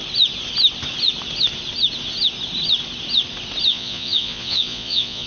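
A house full of young broiler chicks peeping: a constant chatter of high chirps, with loud single falling peeps standing out a few times a second.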